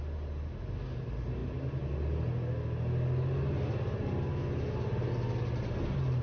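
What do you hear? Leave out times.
Cummins ISL diesel engine of a 2007 New Flyer D40LFR transit bus heard from on board. Its low drone shifts up and down in steps.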